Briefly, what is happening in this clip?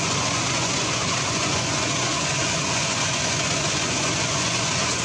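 Diesel train engine idling steadily: a constant low engine hum under a wash of noise, with no change in pitch or level.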